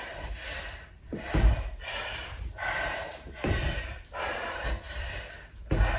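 A woman's heavy, rhythmic breathing during a squat-to-kick cardio exercise, about one breath a second, with a couple of dull thumps of feet landing on a wooden floor.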